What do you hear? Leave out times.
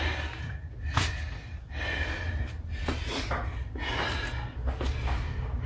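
A woman breathing hard and fast, panting from the exertion of burpees.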